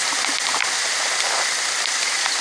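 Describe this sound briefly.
Boots crunching through fresh, ankle-deep snow in slow, irregular steps, each a short sharp crunch.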